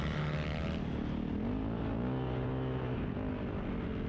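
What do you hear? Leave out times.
Dirt bike engine heard from the rider's helmet, running hard and revving up and down with gear changes, with a rush of wind noise.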